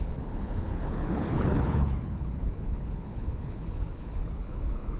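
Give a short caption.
A Toyota Hilux pickup driving slowly close ahead, its engine and tyres running on the wet road, mixed with steady wind rumble on the camera of a moving bicycle.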